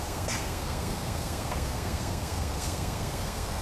berlin wall of sound-east of flausszinsee. j.dickens160909